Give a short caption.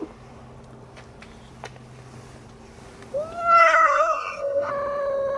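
Cats yowling during mating.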